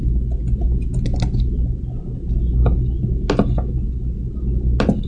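Computer keyboard typing: a few scattered key taps over a steady low hum.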